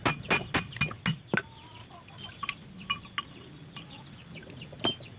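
Hammer blows, about four a second, on a steel punch held against red-hot steel on a stone anvil, each blow with a short metallic ring. The hammering pauses after about a second and a half and starts again near the end.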